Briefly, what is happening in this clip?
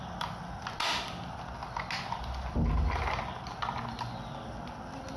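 A plastic toy helicopter being handled.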